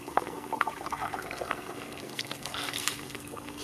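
Dry ice in hot water in a cup, bubbling and trickling quietly with many small irregular pops.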